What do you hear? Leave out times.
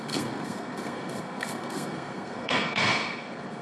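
Toothbrush bristles scrubbing a computer motherboard around a freshly soldered 8-pin BIOS ROM chip, cleaning off flux.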